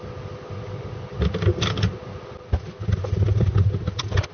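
Light clicks and taps of a small screwdriver and small parts being handled on a workbench, starting about one and a half seconds in after a quiet moment.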